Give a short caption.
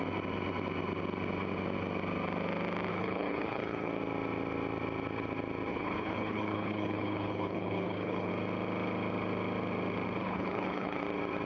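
Motorcycle engine running under way at road speed, its pitch shifting up and down several times with throttle and gear changes.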